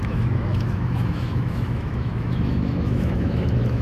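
Urban outdoor background: a steady low hum under a wash of street noise, with faint voices.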